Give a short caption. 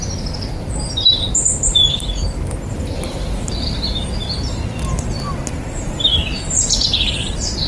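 Songbirds chirping and singing on and off, in short high phrases, over a steady low background rumble.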